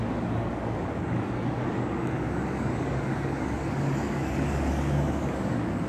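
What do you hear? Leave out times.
City road traffic.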